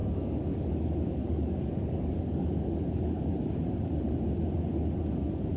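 Steady cabin noise inside an airliner descending to land: jet engine drone and airflow rushing past the fuselage, a low, unbroken rumble with a constant deep hum.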